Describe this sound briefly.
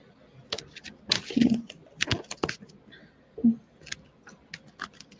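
A paperback book being handled and its pages turned.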